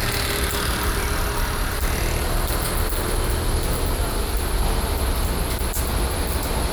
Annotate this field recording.
Traveling by train, Standing beside the railway track, Traffic Sound, Sony PCM D50+ Soundman OKM II